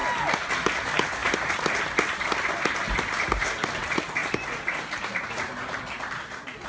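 Audience applauding, many hands clapping with a cheer trailing off at the start, the clapping slowly dying away toward the end.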